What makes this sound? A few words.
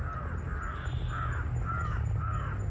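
crow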